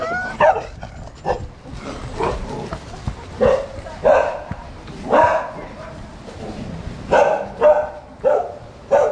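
A dog barking repeatedly: about a dozen short barks with uneven gaps between them.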